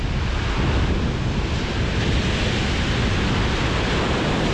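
Sea surf breaking and washing over the rocks below, a steady rushing hiss that swells a little midway, with wind buffeting the microphone.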